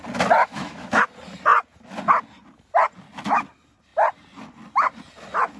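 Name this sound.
dog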